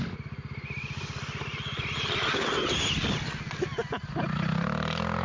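Electric motor of a Feiyue FY-11 radio-controlled 4x4 truck running as it drives through grass, under a steady low rumble. A few sharp clicks come a little under three and a half seconds in, and there is a rising tone near the end.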